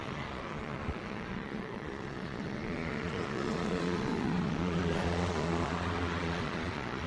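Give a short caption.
Road traffic on a multi-lane street: a steady wash of vehicles going by.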